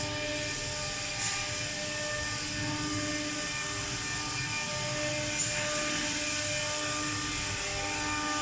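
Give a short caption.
Machinery running on a CNC router factory floor: a steady whine made of several held tones over a hissing background, with some tones coming and going.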